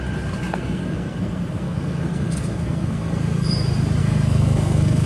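Low, steady engine hum that swells somewhat in the second half, with a single faint click about a second in.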